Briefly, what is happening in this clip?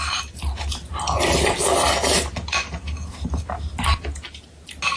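Close-up mukbang eating sounds: chewing and crunching napa cabbage kimchi, with short clicks of chopsticks and spoon on the stoneware bowl, and a few longer swells as broth is sipped from the lifted bowl.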